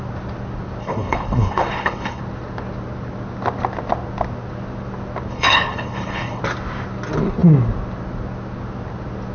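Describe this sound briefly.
A spoon and plate clinking and scraping as refried beans are spooned from a glass bowl onto a tortilla on a plate.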